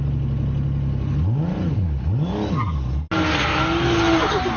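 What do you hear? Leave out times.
Drift car engines revving hard, pitch rising and falling over and over, mixed with tyre squeal as the cars slide sideways.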